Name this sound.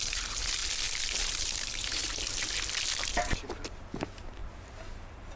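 watering can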